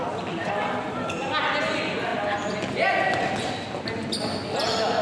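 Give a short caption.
Players and onlookers shouting during a futsal match in a large hall, with the hollow thuds of the ball being kicked and bouncing on the hard court.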